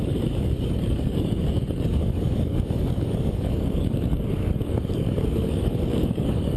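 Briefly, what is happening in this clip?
Ford Escort rally car's engine pulling away hard on a dirt course, revving up and dropping back several times as it goes through the gears. Later the engine note is buried under a steady rush of wind and tyre-on-dirt noise.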